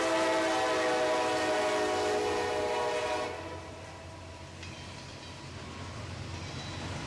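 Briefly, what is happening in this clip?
Norfolk Southern diesel locomotive's air horn sounding four blasts.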